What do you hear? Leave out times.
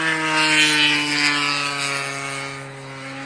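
Radio-controlled model airplane's 33cc two-stroke gas engine and propeller.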